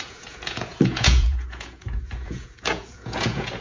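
Handling noise as a moss-covered wreath is lifted and moved on a wooden tabletop: a soft, deep thump about a second in, then a few faint clicks and rustles.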